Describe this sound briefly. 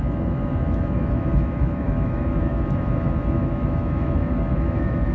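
Jet airliner heard from inside the cabin during the takeoff roll: engines at takeoff power with steady whining tones over a heavy, continuous rumble.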